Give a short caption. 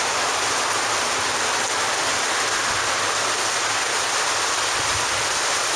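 Ocean surf breaking on the beach, a steady even rush of waves.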